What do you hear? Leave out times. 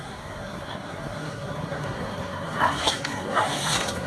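Water splashing and sloshing around a rooster swimming in shallow water with a man's hand on its back.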